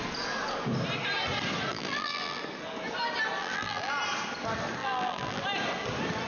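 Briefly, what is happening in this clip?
Indoor basketball game sound in an echoing gym: a basketball bouncing on the hardwood floor while many voices shout and call out at once.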